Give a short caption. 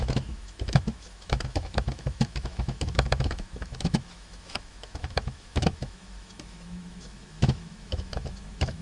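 Computer keyboard typing.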